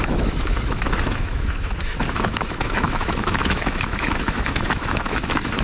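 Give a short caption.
Mountain bike descending a downhill trail: tyres running over dirt and loose stones with constant clattering and rattling of the bike over rocks, under a steady rumble of wind buffeting the microphone.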